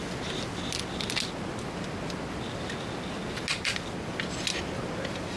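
Sharp plastic clicks of Lego pieces as Lego axles are loaded into a Lego revolver's cylinder: a few light clicks about a second in, a pair of louder clicks a little past the middle, then two lighter ones.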